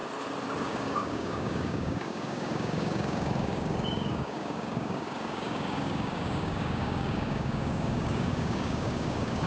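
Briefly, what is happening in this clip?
Matador ME210LC-1 crawler excavator's diesel engine running under load as it digs soil, with a dense mechanical rumble.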